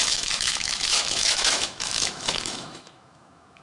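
Foil wrapper of a Panini Revolution basketball card pack crinkling as it is torn open and handled, stopping sharply about three seconds in.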